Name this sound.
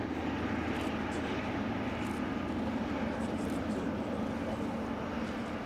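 airplane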